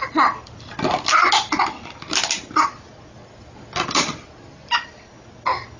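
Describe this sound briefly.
Baby laughing and babbling in short, repeated bursts of excited squeals and giggles.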